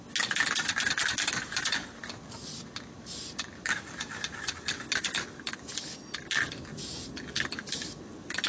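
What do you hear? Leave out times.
Aerosol spray paint can being shaken, its mixing ball rattling.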